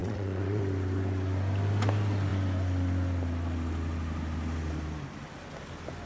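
Jeep Wrangler engine running steadily as the vehicle crawls down a steep sand slope. There is one sharp click about two seconds in. The engine note drops away near the end.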